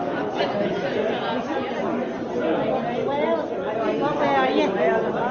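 Crowd chatter: many overlapping voices talking at once in a large room, with a few voices standing out more clearly in the second half.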